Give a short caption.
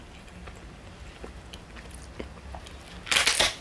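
Close-up biting and crunchy chewing of thin sheets of edible colored paper, heard as clusters of crisp crackles with short pauses between.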